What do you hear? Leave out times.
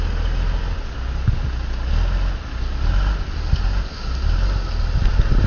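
Toyota Land Cruiser 80-series 4x4's engine pulling at low revs as it crawls up a loose sandy trail.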